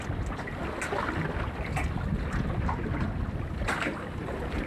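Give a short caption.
Wind noise on the microphone over sea water slapping against a small boat's hull, broken by irregular short splashes and knocks.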